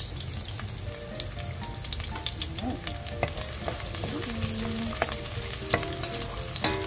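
Chopped garlic sizzling and crackling in hot oil in a small nonstick saucepan: the first step of a sauté. From about halfway through, a wooden spatula stirs it around the pan.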